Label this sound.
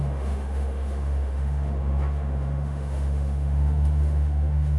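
motor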